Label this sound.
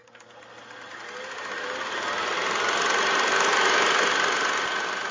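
film projector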